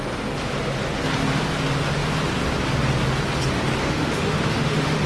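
Steady background hiss with a faint low hum joining about half a second in: room noise.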